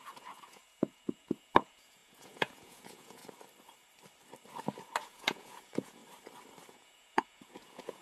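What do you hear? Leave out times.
Wooden spoon stirring thick, sticky melted gummy candy in a small pot.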